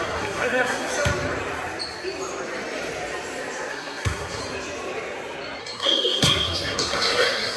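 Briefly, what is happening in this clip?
Volleyball rally in a large, echoing gym: a ball is hit and thuds on the floor again and again, with sharp knocks scattered through the sound.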